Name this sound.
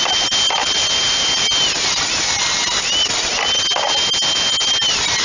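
table saw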